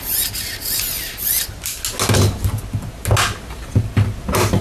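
Plastic LEGO Technic pieces clicking and knocking as they are handled and pressed together, with a run of sharp clicks in the second half.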